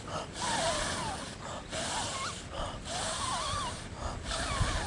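Breathy air noise from a man bent right over the microphone, coming in soft puffs with short breaks between them. Faint wavering whistled calls sound several times behind it.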